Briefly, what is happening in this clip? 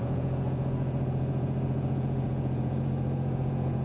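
Mercedes-Benz Conecto city bus heard from inside the cabin, its OM936 six-cylinder diesel running with a steady hum that holds one pitch throughout, neither revving up nor dropping.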